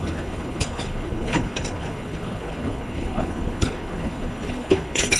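Hand tools and small metal parts clicking against the vehicle body: a few scattered sharp clicks, then a quick run of ringing metal clinks near the end.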